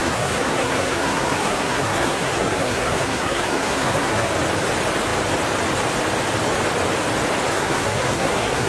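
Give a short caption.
Steady, unchanging rush of water from a waterfall and the rapids below it.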